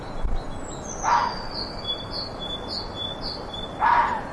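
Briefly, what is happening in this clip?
Birdsong.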